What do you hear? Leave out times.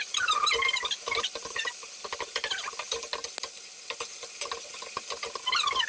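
Minced beef sizzling in olive oil in a hot wok, with a wooden spoon repeatedly scraping and stirring it against the pan in short, squeaky strokes.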